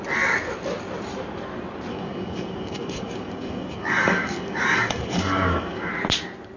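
A bird calling four times in short calls, once near the start and three in quick succession about four to six seconds in, and one sharp click a little after the last call, the loudest sound.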